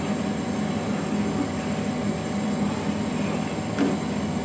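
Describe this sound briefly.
Seasoned water and ghee boiling hard in a pan, with a wooden spatula stirring through the liquid and scraping the pan, over a steady hum.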